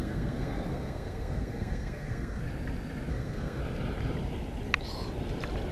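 Wind buffeting an action-camera microphone, a steady low rumble, with a few light clicks about four and a half seconds in.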